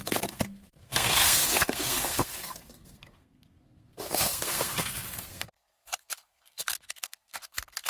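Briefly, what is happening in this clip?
A car tyre rolling slowly over a series of objects and crushing them, in short clips cut one after another: crunching and cracking of hard candy coating, plastic soda bottles bursting and spraying their drink, and brittle chalk and clear plastic cups snapping.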